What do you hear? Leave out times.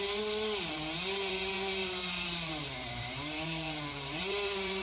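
Chainsaw running and cutting, its engine pitch dipping and climbing back again and again as the chain takes load in the oak wood.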